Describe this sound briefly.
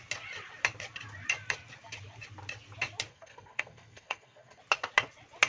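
Metal spatula scraping and clinking against a wok while stirring a thick sauce.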